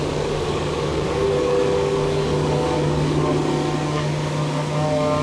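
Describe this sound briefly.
CNC milling machine's end mill dry-cutting hardened SKD61 tool steel (HRC55) with the spindle at 4,500 rpm.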